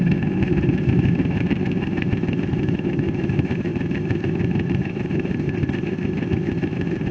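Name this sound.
aircraft engine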